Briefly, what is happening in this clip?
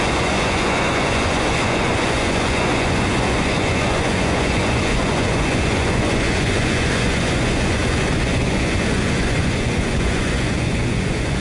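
Rocket in powered ascent heard through its onboard camera.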